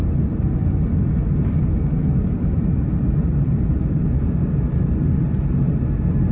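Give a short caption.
Steady airliner cabin noise: a low, even rumble of jet engines and rushing air heard from inside the cabin.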